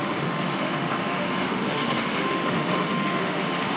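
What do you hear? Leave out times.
Aquarium bubbling and water flow from an air stone and an internal filter, running steadily, with a thin steady whine.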